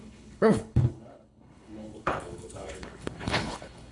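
Small dog giving short barks, the loudest about half a second in.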